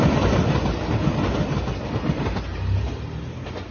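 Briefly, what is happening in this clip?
A JR Shikoku 2700-series diesel railcar train passing at speed, its wheels clacking rapidly over the rail joints.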